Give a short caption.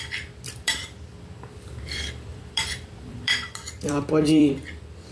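A metal spoon clinking and scraping against a plate as a slice of cake is cut and scooped.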